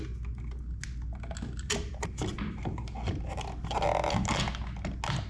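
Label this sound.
electrical outlet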